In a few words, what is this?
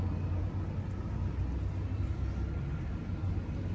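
traffic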